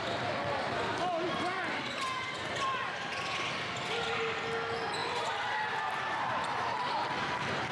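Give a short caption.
Basketball game noise in a large, echoing hall: basketballs bouncing on the hardwood court and a babble of players' and spectators' voices, with brief high squeaks coming and going.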